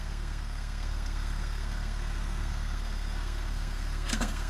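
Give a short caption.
MTZ 552E tractor's diesel engine running steadily, powering a Posch HydroCombi 22 hydraulic log splitter.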